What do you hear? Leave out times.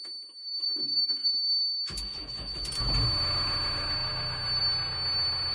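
JCB 3DX backhoe loader's diesel engine started with the key. A steady high-pitched warning tone from the dashboard sounds first.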